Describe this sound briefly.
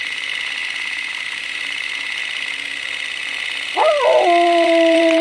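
A dog howling.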